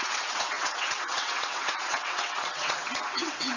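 An audience applauding steadily, with many hands clapping.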